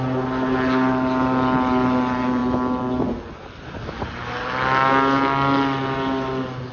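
Single-engine floatplane's piston engine and propeller running at high power with a steady drone. The throttle is chopped abruptly a little under three and a half seconds in. Power comes back about a second later, rising in pitch, then eases off near the end.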